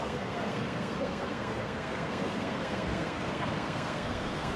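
River rapids: fast water rushing and splashing over rocks, heard from right at the water's surface as a steady, even noise.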